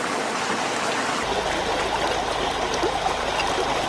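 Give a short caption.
Shallow rocky creek running steadily, an even rush and trickle of water, with one brief knock late on.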